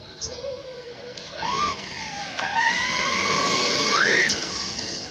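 Redcat Kaiju 1/8-scale brushless electric RC monster truck's motor whining under throttle. The pitch rises about one and a half seconds in, dips and holds steady, then climbs sharply and cuts off near the end as the truck passes close by.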